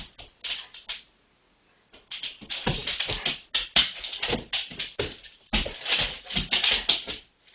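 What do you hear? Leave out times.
A Weimaraner's claws clicking and scrabbling rapidly as it dashes after a laser dot. The clicking comes in three bouts.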